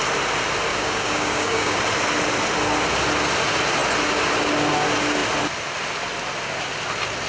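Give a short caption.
Rushing, churning water from a cargo ship's side launch into a canal: the launch wave surging and water pouring back off the slipway.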